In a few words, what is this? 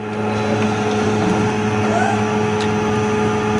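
hum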